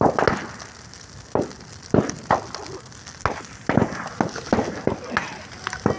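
Large bonfire of straw and bamboo burning, with irregular sharp cracks and pops, about two or three a second and some much louder than the rest, over a faint hiss of flames.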